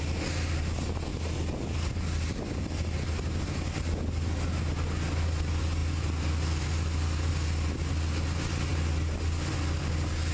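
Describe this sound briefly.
Pressure washer wand spraying the wheels and tyres of a dump truck trailer: a steady hiss of the water jet over a constant low engine hum.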